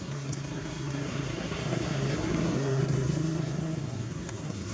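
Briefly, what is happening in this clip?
Steady hum of road traffic.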